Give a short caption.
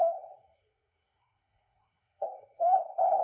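Spotted dove cooing.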